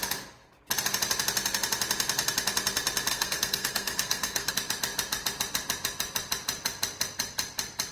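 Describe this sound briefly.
Air-over-hydraulic pump working in rapid pneumatic strokes: two short bursts.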